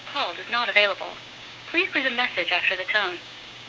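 A recorded voicemail greeting speaking over the phone line, with a faint steady hum underneath.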